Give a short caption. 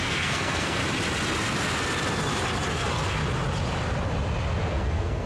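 Boeing 737-800's CFM56-7B jet engines at takeoff power as the airliner rolls, lifts off and climbs away.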